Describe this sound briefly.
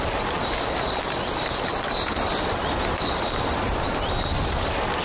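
Rainforest rain ambience.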